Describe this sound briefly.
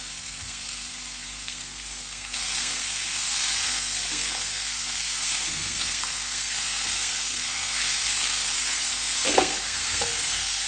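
Sliced onions, capsicum and green chillies sizzling in hot oil in a steel kadai on high flame, being sautéed until soft. A steel spatula scrapes and knocks against the pan as they are stirred.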